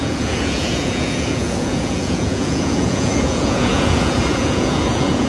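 Aircraft engine running steadily on the apron: an even rushing noise with faint steady high tones.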